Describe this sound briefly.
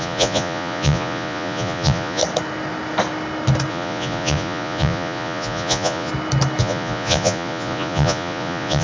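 Typing on a computer keyboard: faint, irregular key clicks with short pauses between words.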